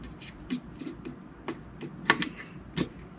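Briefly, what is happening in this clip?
Scattered light clicks and taps of plastic and metal as DDR4 RAM sticks are handled and pressed into a motherboard's memory slots.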